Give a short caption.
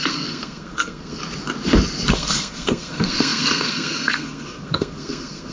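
A person chewing a Carolina Reaper chilli with the mouth closed: faint, irregular wet clicks and smacks of chewing.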